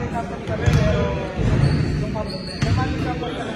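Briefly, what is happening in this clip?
Basketball bouncing on a hardwood gym floor, with sneakers squeaking briefly a few times and players calling out, echoing in the large hall.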